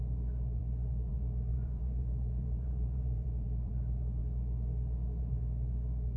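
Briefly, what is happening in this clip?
Refrigerator compressor humming steadily, picked up from inside the closed fridge.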